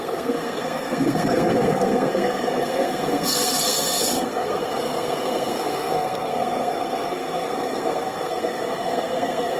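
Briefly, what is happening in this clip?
Scuba diver breathing through a regulator, heard underwater.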